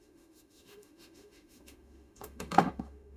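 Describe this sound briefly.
Kitchen handling noise.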